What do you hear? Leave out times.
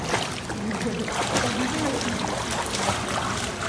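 Water splashing and churning from a child's backstroke kicks in a swimming pool.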